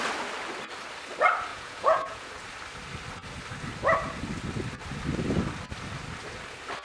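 A person jumping into a swimming pool with a splash, then water sloshing as he swims. A dog barks three times, short sharp barks about one, one and a half and three and a half seconds in.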